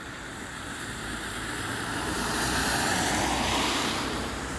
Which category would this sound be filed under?
Sound effects > Vehicles